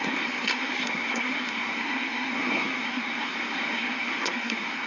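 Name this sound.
handling noise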